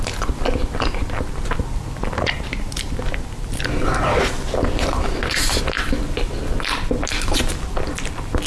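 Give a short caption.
Close-miked mouth sounds of eating soft cream cake: wet chewing and lip smacks with many sharp clicks throughout. A fork scrapes cake from a foil tray.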